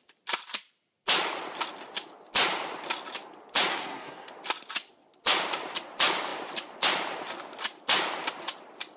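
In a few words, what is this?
shotgun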